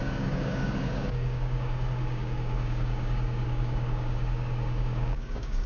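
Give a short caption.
John Deere 5085M tractor's diesel engine running, heard from inside the cab, in several cuts at different engine speeds.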